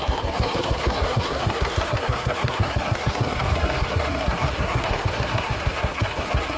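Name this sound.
motorcycle engine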